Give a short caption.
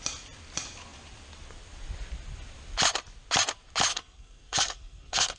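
Airsoft rifle firing single shots.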